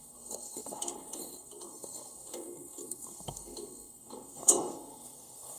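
Small metallic clicks and clinks as the oil filter canister cover and its centre bolt are fitted back on by hand, with one louder, sharper click late on.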